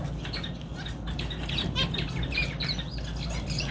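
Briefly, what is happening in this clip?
A mixed flock of aviary finches, zebra finches and Gouldian finches, calling with many short high chirps, with occasional wing flutters as they crowd in to feed from a hand. A steady low hum runs underneath.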